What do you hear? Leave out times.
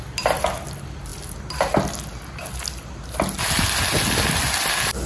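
Chopsticks stirring fried bread cubes in a sizzling clay pot, with a few sharp taps of the chopsticks against the pot.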